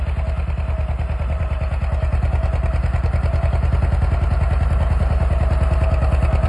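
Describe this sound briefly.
John Deere 620's two-cylinder engine pulling a 12-foot disc under load, its exhaust beating steadily.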